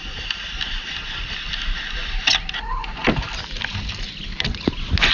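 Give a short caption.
Baitcasting reel being wound in during a lure retrieve, a steady whir, broken by several sharp knocks.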